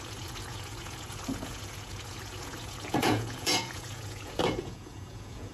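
Chicken legs in oily gravy simmering in a pan with a soft, steady bubbling sizzle. Between about three and four and a half seconds in there are three sharp clanks as a glass lid is handled and set on the pan, after which the sizzle sounds duller under the lid.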